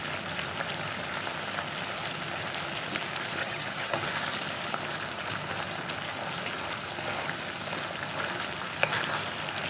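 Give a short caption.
Chilli sambal sauce bubbling and sizzling steadily in a nonstick wok.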